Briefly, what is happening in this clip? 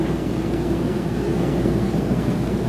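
A low, steady background rumble with hiss.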